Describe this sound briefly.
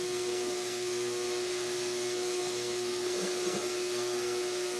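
Portable Duct Wizard duct-cleaning machine running, a steady motor hum with a strong held tone, while its rotating brush works inside a floor duct. Several short knocks come through as the brush and hose strike the duct.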